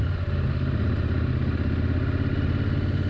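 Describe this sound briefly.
KTM 790 Adventure R's parallel-twin engine running under way, its note rising and falling repeatedly with the throttle.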